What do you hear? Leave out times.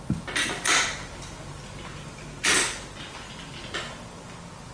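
Handling clicks and knocks from a tripod head being adjusted by hand: about six separate sharp clicks, irregularly spaced.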